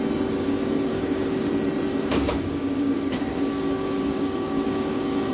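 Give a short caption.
Fryer XL-50 CNC longbed lathe running under power: a steady mechanical hum.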